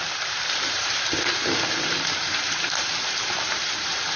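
Hot oil and butter sizzling steadily as chopped vegetables fry in a pan, with a few short sharp crackles.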